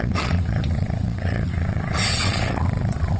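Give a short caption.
Kitten purring steadily while being stroked: a low, even, motor-like purr.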